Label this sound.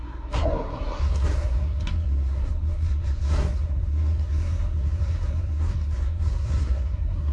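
truck engine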